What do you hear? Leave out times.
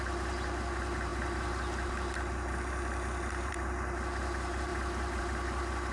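A vehicle engine idling steadily, an even low hum.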